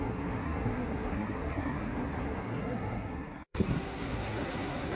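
Steady outdoor city noise of road traffic with faint voices. It drops out for an instant a little past halfway, then comes back with a short click.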